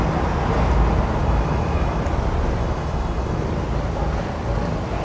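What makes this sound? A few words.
vehicle horn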